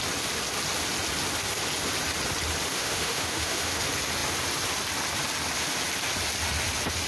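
Heavy rain pouring down on a stone-paved street, a steady, unbroken hiss of falling drops. A single sharp click near the end.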